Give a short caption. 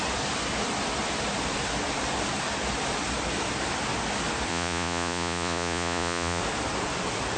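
Small waterfall on a woodland stream: a steady, unbroken rush of falling water.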